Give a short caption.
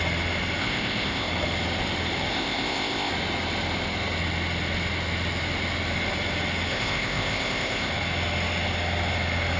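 Engine and propeller of a single-engine light aircraft droning steadily in flight, heard from inside the cockpit.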